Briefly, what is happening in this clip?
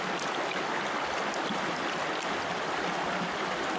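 A small, shallow brook running over rocks: a steady rush of water, with a few faint ticks scattered through it.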